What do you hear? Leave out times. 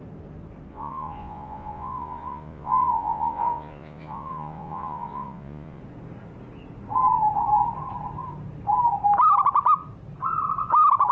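Zebra dove (perkutut) cooing.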